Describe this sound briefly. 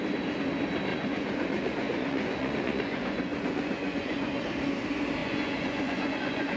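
Freight train cars, mostly tank cars and boxcars, rolling past with the steady noise of steel wheels running on the rail and a low, even hum beneath it.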